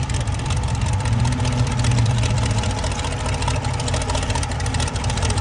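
Rat-rod hot rod's exposed engine running near idle through short open exhaust pipes as the car creeps by, a steady loud rumble that swells for a moment about one and a half seconds in.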